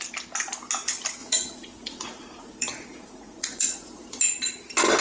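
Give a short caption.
Metal cutlery clinking against a glass bowl as cheese is cut into a raw egg and the mix is beaten with a fork.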